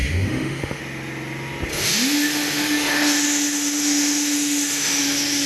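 A small electric blower motor, like a shop vacuum's, starts with a rising whine and cuts out about half a second in. After a click it starts again and spins up to a steady whine with rushing air.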